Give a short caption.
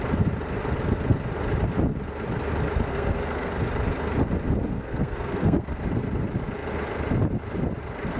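Heavy diesel machinery of a sugar-beet cleaner-loader and the lorry it is filling, running steadily while beets are loaded, with irregular clatter mixed in.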